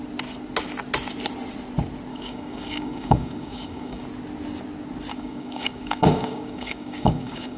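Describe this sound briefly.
Sharp knocks and clicks at irregular intervals, about a dozen, as a steel needle roller bearing is handled and knocked on a workbench while grease is packed into it, over a steady low hum.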